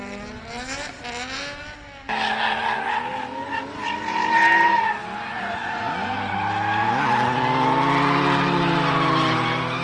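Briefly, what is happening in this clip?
Mazda RX-7 FC's rotary engine revving hard while drifting, its pitch wavering up and down with the throttle, over tyre squeal and skidding. The sound is several separate runs, cutting off suddenly a few times.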